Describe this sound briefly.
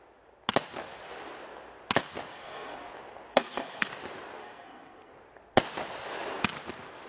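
Weco Startrooper 30-shot fireworks battery firing.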